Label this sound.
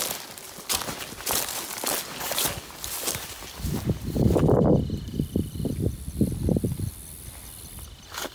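footsteps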